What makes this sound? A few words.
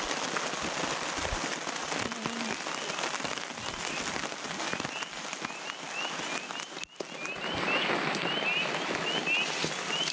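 rain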